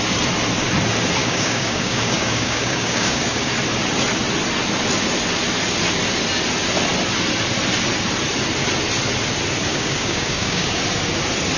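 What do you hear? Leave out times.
Printing belt conveyor running: a steady, even noise from its motor and belt, with no rhythm or change in level.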